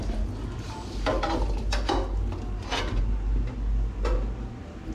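A stainless steel bowl in a sink knocking and scraping as a marinated rack of pork ribs is handled and lifted from it onto a wooden cutting board: about five sharp clinks and knocks over a steady low hum.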